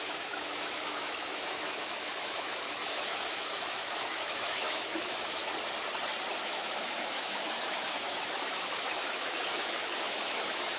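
A shallow rocky creek rushing and splashing over stones in small cascades, a steady, even sound of flowing water.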